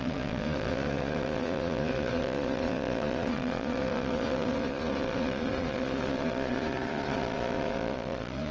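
Ferrari 250 GTO's V12 engine heard from inside the car, running hard at speed on the straight. Its note holds fairly steady, shifting slightly in pitch about three and a half seconds in and again near eight and a half seconds in.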